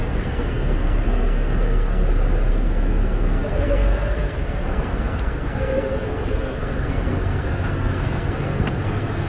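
Street traffic: the low rumble of a passing vehicle's engine and tyres over steady road noise, a little louder from about one and a half to three and a half seconds in.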